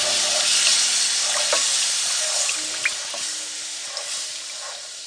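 Onion, garlic and rice-flour roux with almond milk just added, sizzling and bubbling in a frying pan while a spatula stirs and scrapes through it, with a few light clicks of the utensil on the pan. The sizzle gets quieter toward the end.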